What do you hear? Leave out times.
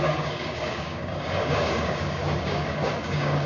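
Toyota FJ Cruiser's engine running as it crawls over a bed of loose steel pipes, the pipes clattering and rattling against each other under its tyres.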